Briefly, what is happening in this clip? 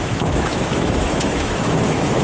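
Steady rain falling on pool water.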